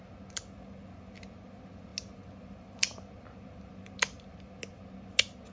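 Stacked magnetic metal slider fidget pieces clicking as they slide and snap together under the magnets: about seven sharp clicks at uneven spacing, the loudest one near the end.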